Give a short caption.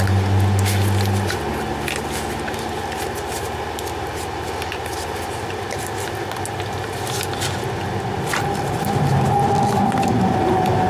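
Gloved hands peeling a cured resin piece out of a flexible silicone mold: faint crackles, clicks and rubbing of the soft silicone.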